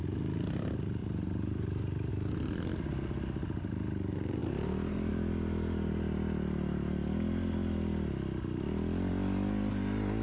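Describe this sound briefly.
Honda CRF150R dirt bike's single-cylinder four-stroke engine being ridden hard, its pitch rising and falling over and over as the throttle is opened and closed and gears change.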